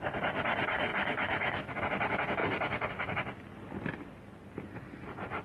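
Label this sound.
pencil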